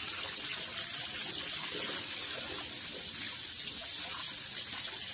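Tap water running steadily into a metal bowl as whole hilsa fish are rinsed by hand, the stream splashing over the fish.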